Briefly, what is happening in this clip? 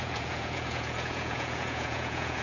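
A New Holland Ghazi tractor's diesel engine runs steadily while driving a front-mounted reaper binder that is cutting wheat.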